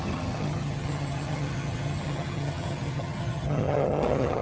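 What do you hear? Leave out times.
Kawasaki Prairie 650 ATV's V-twin engine held at high revs during a burnout, its rear tires spinning on a gravelly pavement surface.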